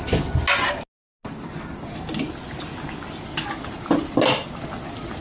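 Cookware clinking against a cooking pot of boiling soup: a few sharp knocks, the loudest two close together about four seconds in.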